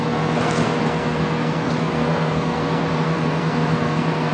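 Steady machine hum and hiss from the pool room's equipment, with a few faint splashes of water as the dog paddles.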